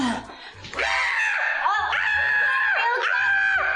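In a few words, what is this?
woman screaming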